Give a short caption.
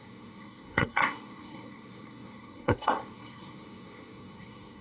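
Three pairs of sharp clicks as chess moves are played in an online blitz game.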